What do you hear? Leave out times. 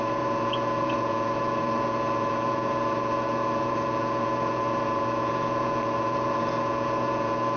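Steady electrical hum of an egg incubator, several tones held level, with a few faint, brief high chirps: the chick peeping inside its pipped egg.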